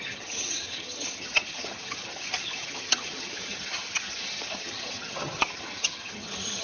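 Close-up eating sounds: wet chewing and the squish of fingers mixing sticky, gravy-soaked rice, with a few sharp mouth clicks and smacks through it.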